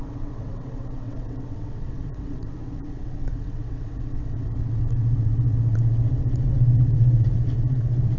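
A low rumble that swells about four and a half seconds in and eases off near the end, with a few faint ticks.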